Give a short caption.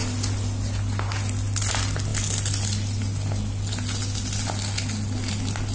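Plastic ostomy pouch crinkling as its adhesive flange is peeled off the skin by hand, faint and irregular, with a few sharp clicks.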